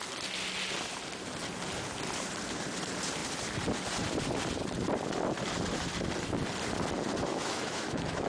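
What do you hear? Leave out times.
Wind rushing over the microphone of a camera carried by a moving skier.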